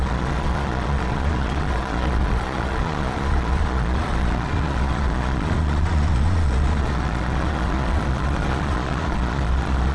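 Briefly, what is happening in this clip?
Caterpillar M315 wheeled excavator's diesel engine running steadily.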